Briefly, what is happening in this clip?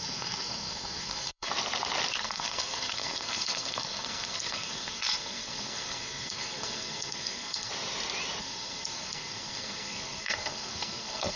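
Steady hiss of a small gas canister stove under a simmering pot, with a few sharp knocks of a wooden spoon against the steel pot.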